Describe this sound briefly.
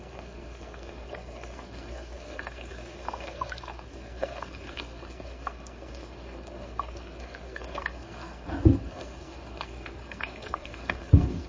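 Tap water running into a stainless steel sink full of soapy water, with a few clunks of dishes.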